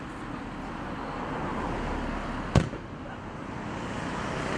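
A single firework shell bursting with one sharp bang about two and a half seconds in, over steady outdoor background noise.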